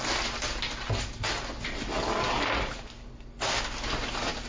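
Thin nylon rain cover rustling and crinkling as it is unfolded and pulled over a camera backpack, in two spells of handling with a short lull about two and a half seconds in.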